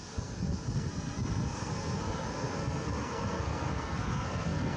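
Surf breaking and washing over a pebble beach, a steady rush that swells about half a second in, with wind buffeting the microphone.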